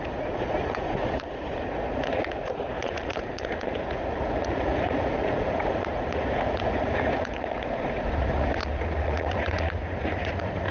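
Walking with a handheld camera through woods littered with fallen trees: irregular sharp clicks and snaps over a steady outdoor rush, with a low rumble joining about eight seconds in.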